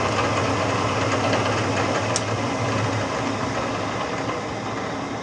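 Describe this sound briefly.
Standard Modern 11 x 20 engine lathe running under power, its 1.5 hp single-phase motor and headstock gearing humming steadily.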